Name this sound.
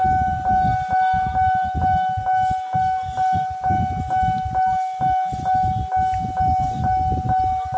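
crossing bell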